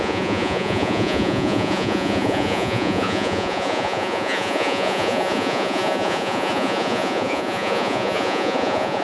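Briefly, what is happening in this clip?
DB Class 152 electric locomotive hauling a container freight train past at close range.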